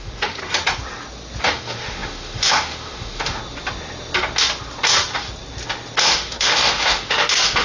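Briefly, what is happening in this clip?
Metal kitchen tongs clinking and scraping against a stainless wire-mesh air fryer basket and the Instant Pot's steel inner pot, in irregular bursts of clicks, as pieces of cooked beef rib are lifted and set down.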